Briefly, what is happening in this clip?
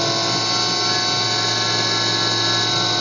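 End mill cutting 6061-T6 aluminium under flood coolant, spun by an old brushless DC spindle motor that tops out at 3300 rpm: a steady machining whine made of several fixed tones.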